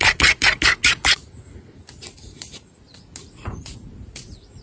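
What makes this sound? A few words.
fork whisking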